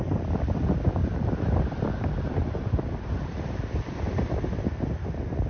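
Wind buffeting the microphone in low, gusty rumbles, over the wash of small waves breaking on a rock breakwater.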